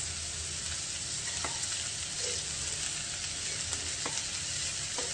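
Chopped vegetables sizzling steadily in a hot pan after frying, with a few faint taps scattered through.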